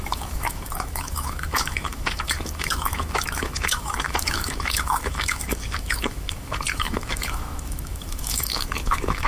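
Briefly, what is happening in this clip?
Close-miked wet chewing and smacking of king crab meat, with dense, irregular crackling clicks as fingers pick the meat from pieces of crab shell.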